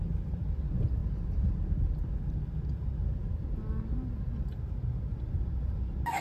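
Low, steady road rumble inside a moving car's cabin, cutting off shortly before the end.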